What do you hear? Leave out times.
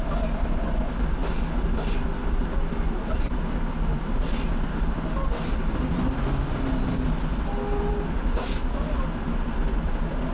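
Heavy truck engine running, heard from inside the cab: a steady low rumble with rattling and scattered sharp clicks and knocks.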